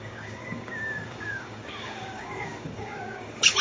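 A Papillon puppy whimpering in thin, high whines that slide up and down. Near the end a loud burst of rapid sharp squeaks or rattles cuts in.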